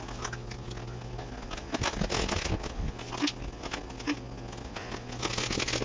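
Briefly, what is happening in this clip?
Foam and plastic packaging being pulled and torn off a new e-bike's frame and fork, with zip ties being snipped and pulled free: intermittent rustling and tearing broken by several sharp clicks and snaps.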